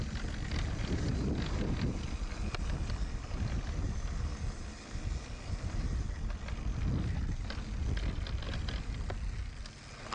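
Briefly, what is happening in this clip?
Mountain bike riding along a dirt trail: tyre noise and the bike rattling, with many small knocks, under wind rumbling on the microphone.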